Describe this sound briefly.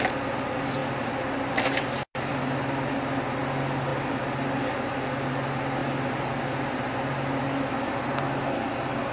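Steady hum and hiss of a room air conditioner.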